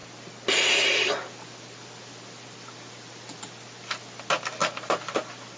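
A short hiss about a second in, then a run of about six light, sharp clicks over the last two and a half seconds.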